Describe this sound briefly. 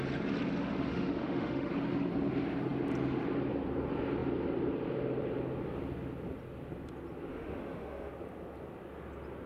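Two Douglas C-47 Dakotas flying past in formation, their twin Pratt & Whitney radial engines droning.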